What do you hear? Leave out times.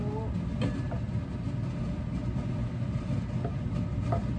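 Green beans and pork sizzling in a frying pan over a steady low hum.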